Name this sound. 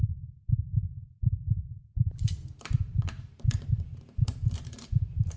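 wind chimes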